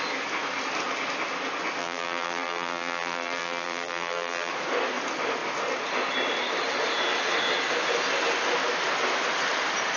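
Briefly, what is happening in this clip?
O scale model train cars rolling steadily on metal track: a continuous rattling clickety-clack of wheels over rail joints as a freight train passes close by, with passenger cars running on the level above.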